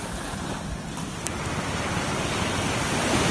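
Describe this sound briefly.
Small waves breaking and washing up a sandy beach, the rush of water swelling and fading several times, with wind blowing on the microphone.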